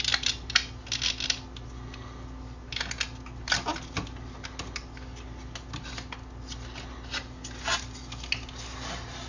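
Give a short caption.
Irregular clicks, taps and scrapes of hands handling the small plastic parts of a CD player's disc-tray loading mechanism, around its motor pulley and drive belt, over a steady low hum.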